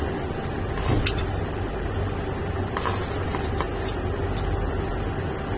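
Metal spoon scraping and clicking against a plastic sheet as rice is scooped up, with rustling of the plastic: a sharp click a little over half a second in and a cluster of clicks and rustles around two and a half to three and a half seconds in.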